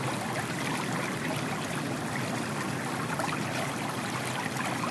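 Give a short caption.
Spring whisk beating eggs and sugar in a ceramic bowl: a steady wet swishing with occasional light clicks.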